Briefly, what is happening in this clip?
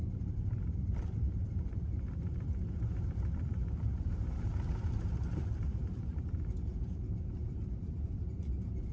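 Cabin noise inside an Airbus A330-300 as it lands.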